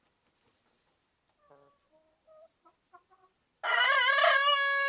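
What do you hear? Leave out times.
Hen clucking softly a few times.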